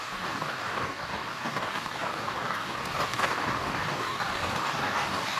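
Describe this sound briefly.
Passenger train running at speed, heard from an open coach window: a steady rush of wind and wheel-on-rail rumble, with a constant irregular clatter of the coach and track.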